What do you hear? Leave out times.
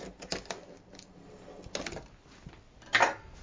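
Scissors cutting security tape on a cardboard shipping box.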